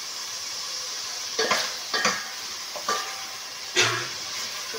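A spoon stirring the masala in a steel pot, knocking and scraping against the pot about four times, over a faint steady sizzle of the masala frying in oil.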